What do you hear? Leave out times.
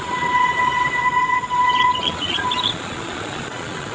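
Heavy trucks' engines running as they crawl in low gear over a muddy, rocky road.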